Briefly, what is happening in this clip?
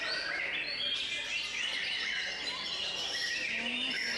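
White-rumped shamas singing at once: a dense, unbroken tangle of whistles, trills and chirps.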